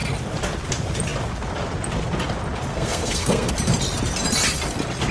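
Earthquake rumble: a steady deep rumble with repeated rattling and clattering of kitchen things, and a louder crash near the end.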